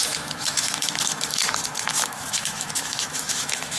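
Thin white wrapping crinkling as fingers unfold it from a small accessory: a run of irregular crackles and rustles.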